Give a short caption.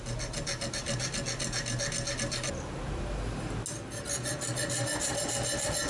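A few light knocks.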